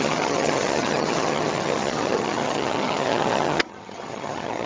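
Hot tub jets churning the water: a steady rushing and bubbling. Nearly four seconds in it breaks off with a click, returns quieter and slowly grows louder again.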